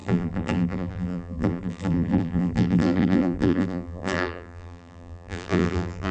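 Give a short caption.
A screwdriver turning a screw on a black plastic fibre-optic distribution box: irregular small clicks and scrapes of the metal bit in the screw head against the plastic.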